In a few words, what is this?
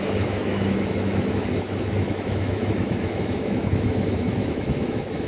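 turboprop engine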